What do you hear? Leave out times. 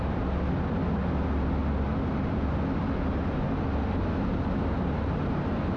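Motorcycle engine running at a steady cruising speed inside a road tunnel, with wind and road noise.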